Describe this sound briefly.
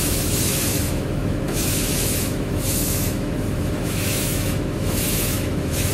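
A sponge rubbed back and forth over a floured tabletop, wiping it clean.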